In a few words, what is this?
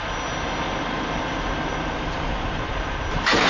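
car hauler hydraulics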